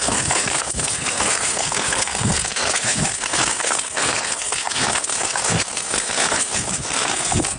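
Running boot footsteps crunching through snow, heard on a body-worn camera in a quick, uneven rhythm, with clothing rubbing against the camera and a steady hiss over it.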